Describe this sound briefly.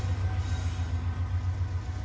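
Norfolk Southern freight trains on the move.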